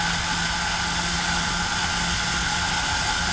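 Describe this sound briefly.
Benelli 302R's 300 cc parallel-twin engine pulling away from a standstill under full throttle.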